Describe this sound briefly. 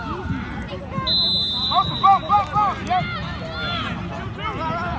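Distant shouts and calls from players and people along the sideline of an outdoor football field.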